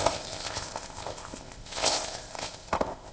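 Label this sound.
plastic wrap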